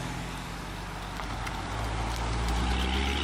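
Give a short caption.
Cars driving past one after another, their engines accelerating as they go by, so the engine note rises and falls with each pass.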